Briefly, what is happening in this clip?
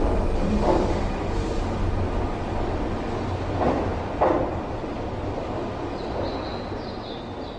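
Keihan electric train running in an underground station, its rumble echoing off the walls and fading away steadily.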